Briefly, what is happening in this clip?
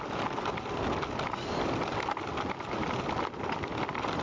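Steady rush of wind buffeting the camera's microphone on a moving bicycle, mixed with the bike's tyre and road rumble.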